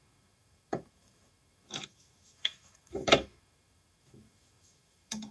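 Several separate metallic clicks and short clatters of steel flat-blade screwdrivers and a bench vise being handled against a NEMA 17 stepper motor as the screwdrivers are set under its press-fit pulley. The loudest, a brief clatter, comes about three seconds in.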